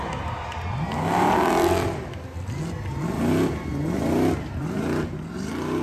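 Off-road tough truck's engine revving hard and falling back about five times in a row, the pitch sweeping up and down with each rev.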